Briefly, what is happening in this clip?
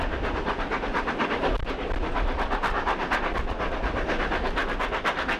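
Steam locomotives NSW 30 class 3016 and 36 class 3642 hauling a train, heard from a carriage behind them. Rapid exhaust beats run over the steady rumble and clatter of wheels and carriages.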